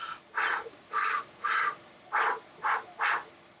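Six short, quick breaths blown and drawn through pursed lips without a harmonica, about two a second, miming the blow-draw pattern of a harmonica lick (three blow, three draw, four draw, five blow, six blow twice).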